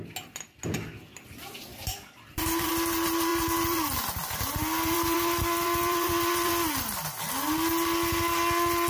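Moulinex electric blade grinder whirring as it grinds whole black peppercorns and cumin seeds to a coarse powder. It runs in three pulses: a loud steady motor whine that sags in pitch twice as the switch is let go and pressed again, then winds down near the end. Before the motor starts there are a few light clicks as the lid is fitted.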